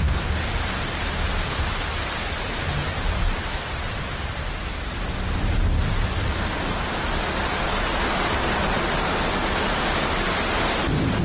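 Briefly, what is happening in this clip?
Heavy rain falling steadily, with thunder rumbling low.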